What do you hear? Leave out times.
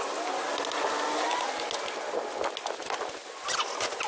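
Concrete blocks being handled and set in place by hand: scattered sharp clicks and knocks of concrete on concrete, with light scraping between them.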